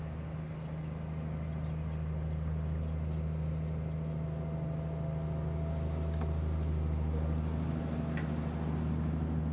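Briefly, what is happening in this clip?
Diesel engine of a Renfe locomotive on a Talgo train, a steady deep hum over the rumble of the coaches rolling past.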